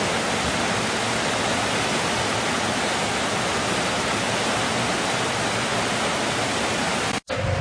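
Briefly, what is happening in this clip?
Whitewater rapids rushing steadily.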